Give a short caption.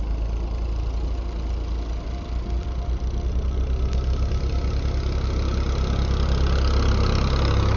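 Diesel farm tractor towing a trailer, its engine running steadily and growing louder as it approaches and comes close.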